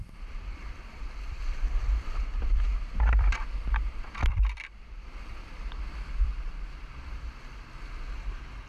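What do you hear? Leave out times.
Rushing whitewater of a river in flood, heard close up from a kayak running rapids, over a steady low rumble.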